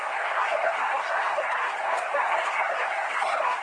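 A pack of hunting dogs barking and yelping together as they run, many voices overlapping in a dense, unbroken chorus.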